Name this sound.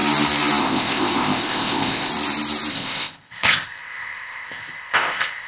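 power tool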